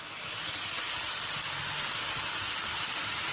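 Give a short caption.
N gauge model of a JR Kyushu 800 series Shinkansen running on its track with a rushing hiss of wheels and motor.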